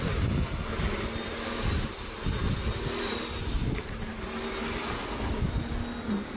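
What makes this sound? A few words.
wind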